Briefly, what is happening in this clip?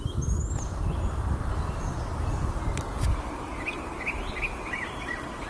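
Small songbirds chirping and calling over and over in the woods, with gusts of wind rumbling on the microphone.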